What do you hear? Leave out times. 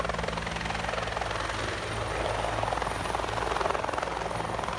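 Rescue helicopter landing close by: its rotor beats steadily and heavily over the engine's running sound.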